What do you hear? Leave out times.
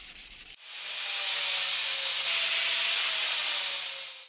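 A hand-held sharpening stone honing the oiled steel edge of an axe, in quick rhythmic scraping strokes.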